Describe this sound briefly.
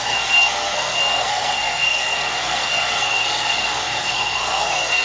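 Growom hot air brush running.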